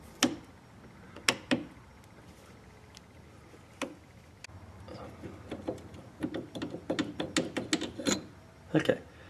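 Sharp metal clicks and taps of a screwdriver and then pliers on a transfer case shift lever linkage as a retaining pin is worked out. There are a few separate clicks in the first half and a quick run of clicks in the second half.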